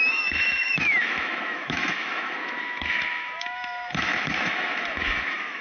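Fireworks display: aerial shells bursting in repeated sharp bangs, about one or two a second, over a continuous crackle. High whistling tones rise and hold for a second or more at a time.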